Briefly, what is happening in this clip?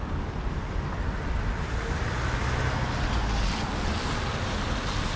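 City street traffic.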